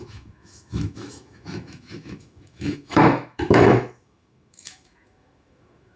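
Knife cutting around a peach on a wooden chopping board: a string of soft knocks and scrapes, then two louder knocks a little past the middle as the knife is laid down on the board.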